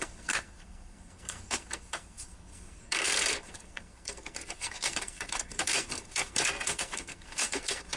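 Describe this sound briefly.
Irregular sharp plastic clicks and knocks from the parts of an opened Brother DCP-T710W inkjet printer being handled and fitted by hand.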